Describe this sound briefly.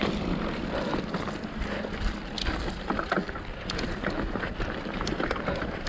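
Mountain bike moving over a muddy trail, heard from an on-bike or body camera: a steady rumble and rush with wind on the microphone, and irregular clicks and knocks from the bike's frame and parts throughout.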